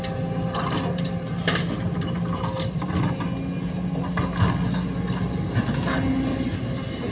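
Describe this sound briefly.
Sumitomo hydraulic excavator's diesel engine running steadily while it digs and loads soil and rocks into a dump truck, with sharp clanks and scrapes from the bucket against stone.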